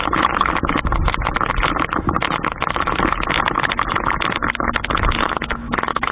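Tropical-storm wind and rain lashing the ship: a dense crackling patter of rain over a heavy low rumble. It cuts off suddenly near the end.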